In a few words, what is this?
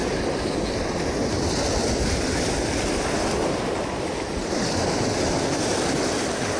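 waves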